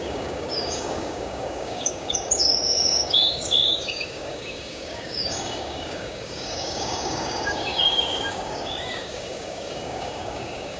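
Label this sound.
bird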